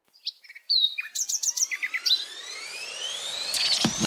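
Birds chirping in a quick run of short, varied calls, followed by a smooth tone rising steadily in pitch over the last two seconds.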